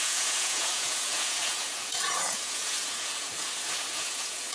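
A metal spoon stirring and scraping stewed cabbage around a metal pot, over a steady sizzle from the cabbage cooking down nearly dry. Twice, about two seconds in and near the end, the spoon sounds briefly louder against the pot.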